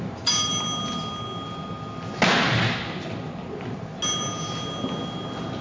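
A competition signal bell struck twice, about four seconds apart, each strike ringing with a clear tone for about two seconds. Between the two strikes comes a loud thump, the loudest sound here.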